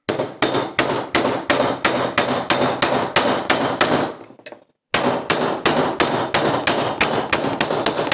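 Hammer striking steel in quick, even blows, about four or five a second, with a metallic ring, driving the bearing off the shaft of a Honda power steering pump. There is a short pause a little before halfway, then the hammering resumes.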